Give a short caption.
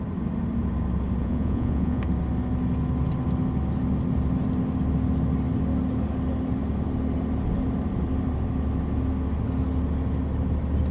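MAN railbus (Schienenbus) underfloor diesel engine idling at standstill.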